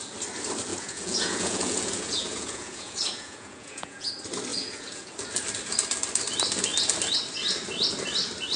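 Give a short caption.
A flock of pigeons flapping their wings.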